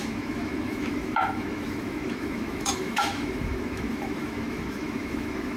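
A metal spoon clinking against a stainless steel bowl three times, each clink ringing briefly; the first is the loudest and the last two come close together. A steady low hum runs underneath.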